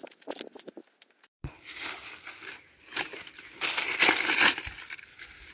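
Irregular dry crinkling and rustling as dry material is handled by hand, in uneven bursts with the loudest about three and a half seconds in; the sound drops out briefly just before one and a half seconds in.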